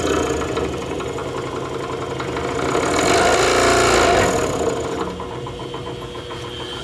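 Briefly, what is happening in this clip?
DeWalt DW788 variable-speed scroll saw running, its motor and reciprocating blade giving a steady loud hum.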